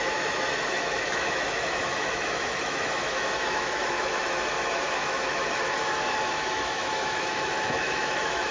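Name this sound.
blower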